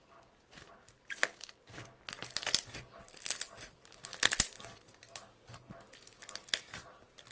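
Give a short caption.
Hands kneading and squishing foamy white slime as tan clay is mixed into it, giving a run of irregular sticky crackles and small pops.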